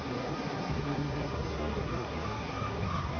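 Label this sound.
siren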